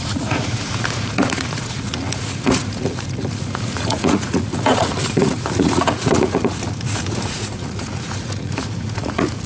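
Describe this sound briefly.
Handling noise from tying off an anchor rope on a plastic sit-on-top kayak.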